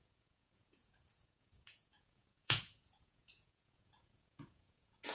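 K'nex plastic rods, connectors and wheel clicking together as they are pushed into place. Light scattered clicks, one sharp snap about two and a half seconds in, and a short plastic rattle near the end.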